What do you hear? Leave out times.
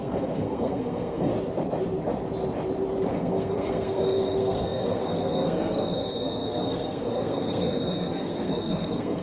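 London Underground Circle Line train running between stations, heard from inside the carriage.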